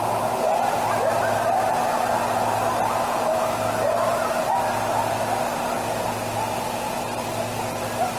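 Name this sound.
owl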